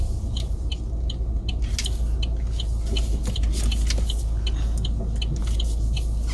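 Car cabin at low speed: steady low engine and road rumble with the turn-signal indicator ticking evenly, roughly three ticks a second, as the car turns in to park.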